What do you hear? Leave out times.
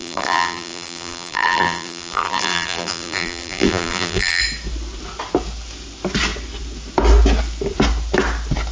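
A spatula scraping and clinking in a frying pan as fried rice is scooped into a ceramic bowl.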